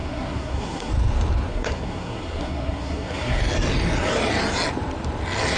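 A knife drawn along a steel ruler, slicing through a strip of book cloth: a scratchy cut starting about three seconds in and lasting over a second. Low bumps of handling on the bench run throughout, with a single sharp click about one and a half seconds in.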